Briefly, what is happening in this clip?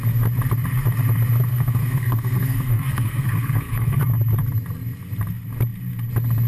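Mazda Miata's stock 1.6-litre four-cylinder engine running hard while the car is drifted, its level surging up and down repeatedly.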